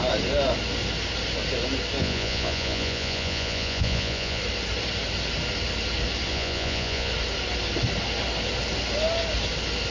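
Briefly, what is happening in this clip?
Voices of people and children calling at a distance, over a steady high background hum and a few sharp clicks.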